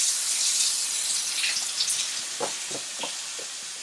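A steady hiss starts suddenly and runs on. Over it, Chihuahua puppies give four short squeaks in quick succession, about two and a half to three and a half seconds in.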